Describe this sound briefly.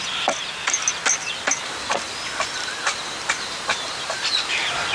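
Long wooden pestle pounding shallots in a hollow stone mortar.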